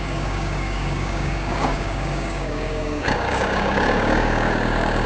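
Truck engine running steadily; about three seconds in it switches abruptly to a different engine note with a higher whine over it.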